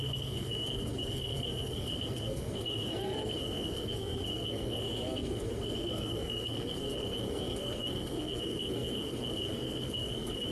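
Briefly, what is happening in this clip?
Crickets trilling steadily at one high pitch, over a low steady hum.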